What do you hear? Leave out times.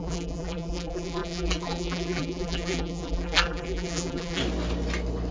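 Close-miked eating sounds of chicken wings and pizza being chewed: scattered soft clicks and smacks of chewing and finger-licking over a steady low hum.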